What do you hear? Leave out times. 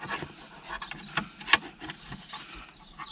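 Hands handling car wiring and a plastic insulation-displacement splice connector: faint rustling and scattered small clicks.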